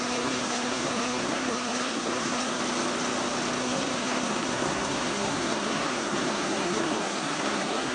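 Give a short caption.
Small gas engine of a portable bandsaw sawmill running steadily under load while the saw head is pushed along a log and the band blade cuts through it.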